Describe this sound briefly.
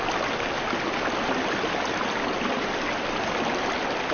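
River water rushing steadily, an even unbroken flow noise.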